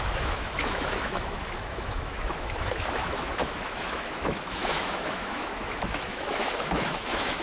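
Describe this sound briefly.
Fast, high river water rushing and splashing against a canoe's hull while it is paddled downstream, with wind on the microphone.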